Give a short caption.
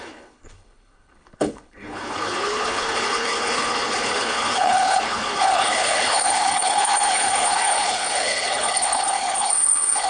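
Milling machine spindle starting with a rising whine and running steadily while a 6 mm drill cuts into a 6082-T6 aluminium conrod blank.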